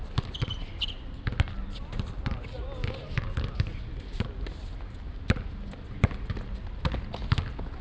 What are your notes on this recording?
At the Brighton seaside at a public basketball field. The sound of bouncing balls echoing on the concrete floor, squeeking sport shoes plus voices of the players and passengers. international city scapes - topographic field recordings and social ambiences